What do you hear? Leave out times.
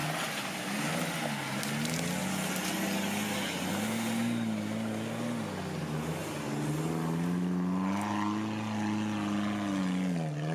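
Off-road 4x4 engines revving up and down hard under load, in several clips that cut abruptly from one vehicle to the next.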